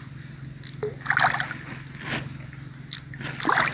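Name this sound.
water splashing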